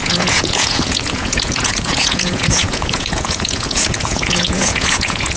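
Bullmastiff puppies lapping and smacking at wet puppy mush in a shared pan: a quiet, irregular run of small wet clicks and slurps.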